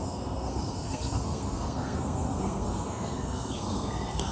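Steady low outdoor background noise with a few faint short chirps scattered through it, and one faint click near the end.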